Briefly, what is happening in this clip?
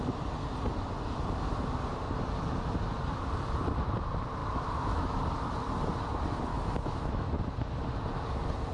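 Steady rush of wind on the microphone and road noise from a Yamaha MT-07 motorcycle cruising at around 70 mph, with the engine running evenly underneath and no gear changes or revving.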